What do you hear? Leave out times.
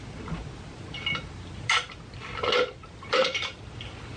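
Close-miked eating: a man chewing pizza.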